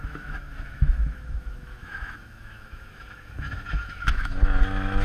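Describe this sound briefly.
Race car engine lapping a short oval track.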